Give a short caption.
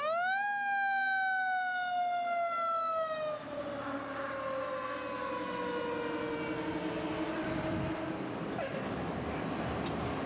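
Fire trucks' diesel engines and tyre noise as they drive past.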